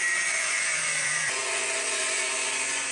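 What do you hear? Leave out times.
A few light clicks and knocks.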